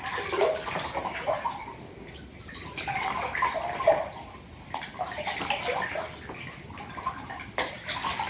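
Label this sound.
bath water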